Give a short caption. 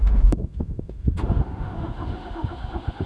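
Old Dodge V8 truck engine running.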